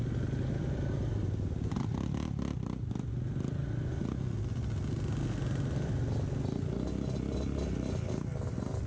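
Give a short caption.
ATV engine running steadily.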